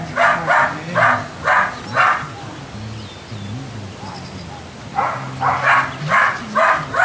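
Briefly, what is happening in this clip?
Belgian Malinois puppy barking in two runs of short, sharp barks.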